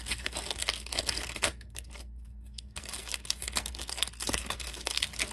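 Foil wrapper of a Pokémon card booster pack crinkling and tearing as hands work it open, with a brief pause about one and a half seconds in before the crinkling resumes.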